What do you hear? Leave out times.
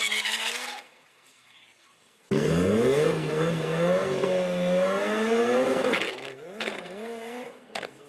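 Nissan pickup drag car doing a burnout: the engine is held at high revs with its pitch wavering up and down while the rear tyres spin. After a short quiet gap it launches, the engine pitch climbing through the gears, and the sound fades as the truck runs away down the strip.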